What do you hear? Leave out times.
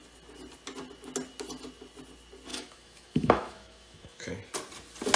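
Hands working the metal case of a Dell OptiPlex 3020 desktop to get its side panel off.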